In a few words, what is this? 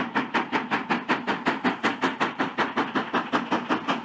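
steam locomotive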